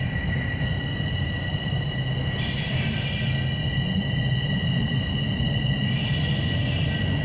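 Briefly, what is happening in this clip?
Toronto Rocket subway train moving through the station, its wheels squealing on the rails over a low rumble. Two steady high squeal tones run throughout, with sharper squeals coming and going on top.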